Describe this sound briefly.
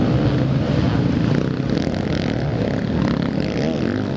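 Several motocross bikes racing on a dirt track, their engines revving hard, the pitch rising and falling as riders accelerate, shift and corner.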